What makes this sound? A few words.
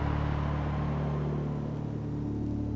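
siren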